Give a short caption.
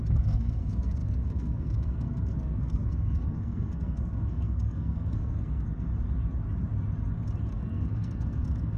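Car running, heard from inside the cabin: a steady low rumble of engine and road noise with occasional faint clicks.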